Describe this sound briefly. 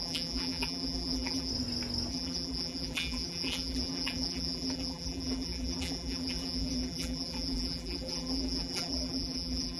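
Insects chirping in a continuous high-pitched trill, over a steady low hum. Faint scattered clicks of eating rice and fish with the fingers.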